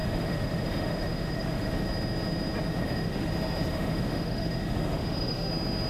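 Helicopter cabin noise in flight: a steady, loud drone of engine and rotor with a thin, high, steady whine over it.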